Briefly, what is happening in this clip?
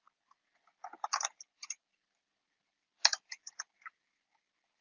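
Computer keyboard typing, faint, in about four short bursts of keystrokes with pauses between them.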